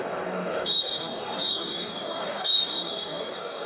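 Sports-hall crowd chatter. About a second in, a high, steady signal tone starts and sounds in long blasts with short breaks, as the wrestling action is stopped.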